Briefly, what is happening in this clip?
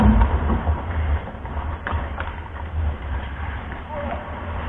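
Ice hockey rink sounds: a few sharp clacks of sticks and puck over a low rumble.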